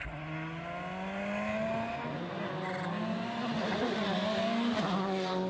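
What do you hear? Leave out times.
Rally cars at full speed on a special stage: turbocharged four-cylinder engines revving hard, with pitch repeatedly rising and dropping through gear changes and quick throttle blips. Tyres scrabble on the loose surface.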